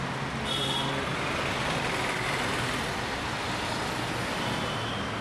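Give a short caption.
Road traffic.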